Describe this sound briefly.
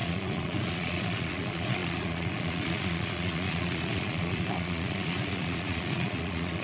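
Lit gas stove burner under a wok giving a steady rushing noise, with rice vermicelli being stir-fried and turned in the pan.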